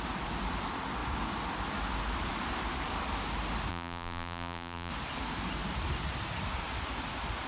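Wind buffeting the microphone with a steady rushing noise, over a departing diesel multiple unit running away down the line in the distance.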